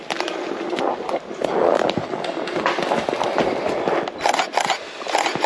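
Footsteps crunching and snapping through dry conifer needles and twigs on a forest floor, irregular at first, then a quicker run of sharp crackling steps in the last couple of seconds.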